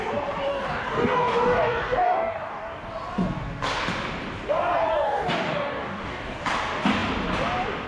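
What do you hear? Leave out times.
Ice hockey game in an indoor rink: repeated thuds and slams of the puck and players against the boards, amid shouting voices that carry through the large hall.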